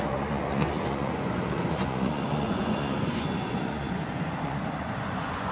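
A vehicle engine idling steadily, a low hum, with one sharp click about half a second in.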